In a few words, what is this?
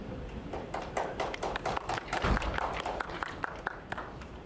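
taps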